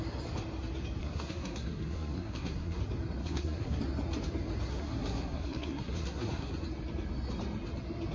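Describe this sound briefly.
Double-stack intermodal well cars of a freight train rolling past: a steady, loud rumble of steel wheels on rail, with clicks as the wheels cross rail joints.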